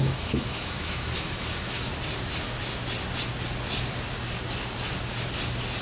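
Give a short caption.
Blender brush bristles swishing over a plastic stencil and paper in repeated soft strokes as ink is blended through the stencil.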